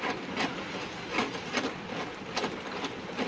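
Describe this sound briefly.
Flanged nut being spun by hand onto a threaded steel IRS subframe stud, giving irregular light clicks and scraping.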